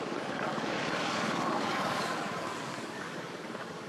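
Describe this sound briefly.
A vehicle passing by.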